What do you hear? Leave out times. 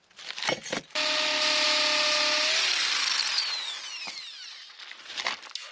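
Corded electric drill with a masonry bit drilling into clay bricks.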